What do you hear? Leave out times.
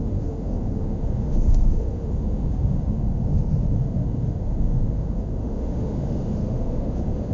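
Car engine idling: a steady low rumble.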